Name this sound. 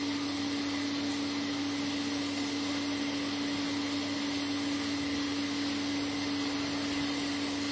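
electric motor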